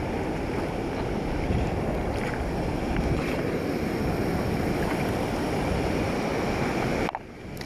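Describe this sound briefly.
Ocean surf breaking and washing up a sandy beach, with wind on the microphone: a steady rushing noise.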